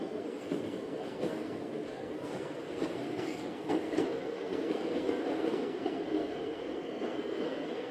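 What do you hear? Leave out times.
Madrid Metro Line 9 train running through the tunnel, heard from inside the car: a steady rumble with scattered wheel clicks.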